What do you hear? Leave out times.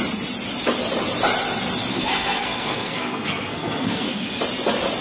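Pneumatic PET bottle blow moulding machine running through its cycle.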